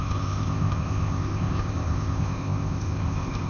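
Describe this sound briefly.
Caterpillar D4 7U crawler dozer's four-cylinder diesel engine running steadily under way, a loud continuous drone.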